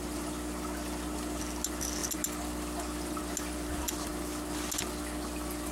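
Aquarium filter running: a steady hum with water trickling, and a handful of sharp ticks from about two to five seconds in.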